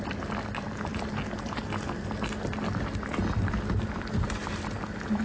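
Pot of soup simmering on the hob, with scattered small bubbling pops over a steady low hum.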